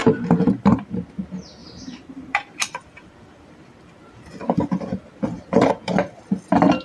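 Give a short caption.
Irregular metallic clicks, knocks and short scrapes as the metal housing of a ceiling fan motor is turned, handled and worked apart with a small screwdriver, coming in clusters with brief pauses between.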